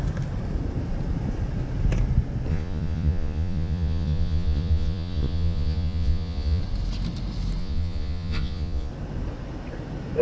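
A car driving at speed with a side window open: steady low road and wind rumble, with a couple of faint clicks.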